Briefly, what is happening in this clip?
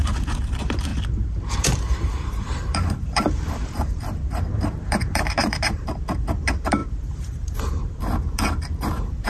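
Metal tweezers clicking and scraping against gritty potting soil, pebbles and the rim of a small ceramic pot while the soil is settled around succulent rosettes. Faint, irregular taps and scratches.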